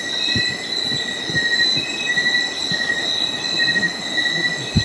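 Night insects trilling: one steady, unbroken high tone with a second, lower chirping line that breaks on and off. A few soft low knocks come through underneath.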